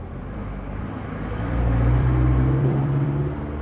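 A motor vehicle passing by: its low engine hum swells to a peak about halfway through, then fades.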